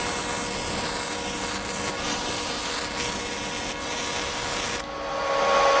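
TIG welding arc on an aluminum radiator tank: a steady crackling hiss with a few brief dips, cutting off abruptly about four and a half seconds in as the arc is broken.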